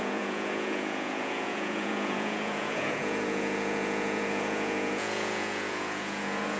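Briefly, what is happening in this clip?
Portable sawmill's engine running steadily, its pitch and tone shifting a few times.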